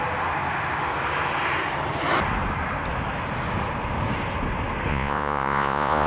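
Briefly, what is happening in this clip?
Steady roar of motorway traffic passing close by.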